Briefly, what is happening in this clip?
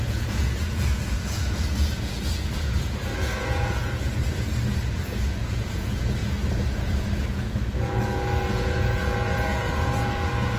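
Covered hopper cars of a long freight train rolling past, a steady low rumble of wheels on rail.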